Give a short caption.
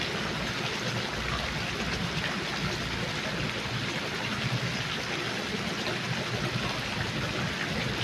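Water cascading down a stone water wall and splashing into a shallow pebble-lined pool. It makes a steady splashing hiss with scattered small drip-like ticks.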